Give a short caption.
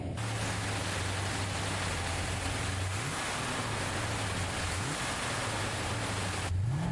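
A 1971 Plymouth Road Runner's V8 engine runs as the car is driven.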